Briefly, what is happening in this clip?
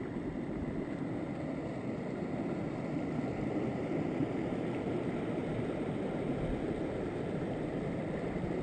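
Small mountain stream rushing over rocky cascades, a steady rush of water that grows gradually louder.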